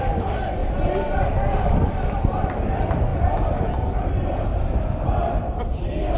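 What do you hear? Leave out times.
Marching crowd.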